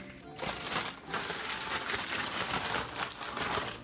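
Plastic zip-top bag crinkling and rustling as it is pulled open and handled with chicken and marinade inside, starting about half a second in.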